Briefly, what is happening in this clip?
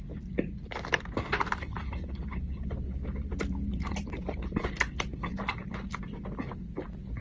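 Mouth sounds of chewing Gushers fruit snacks coated in Carolina Reaper pepper: many small wet clicks and smacks as the gummies are bitten and chewed.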